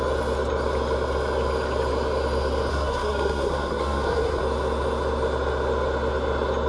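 Radio-controlled hydraulic excavator working as it raises its bucket: a continuous, even, engine-like drone with a faint high whine above it.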